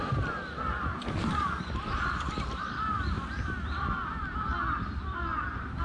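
A flock of birds calling: many short, overlapping calls, several each second, over low handling noise.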